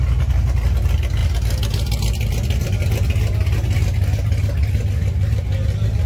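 Car engine running steadily at idle, deep and unchanging.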